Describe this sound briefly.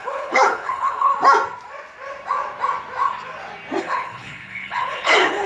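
A dog barking over and over, in runs with brief pauses.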